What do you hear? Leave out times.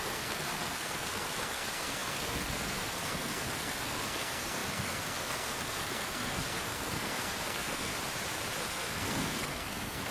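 Heavy rain pouring steadily onto the streets, with low rumbles swelling now and then.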